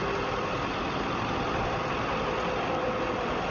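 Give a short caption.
Steady rumbling noise like a vehicle engine running, with a faint hum that comes and goes.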